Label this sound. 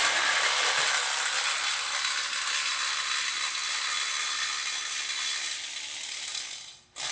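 power ratchet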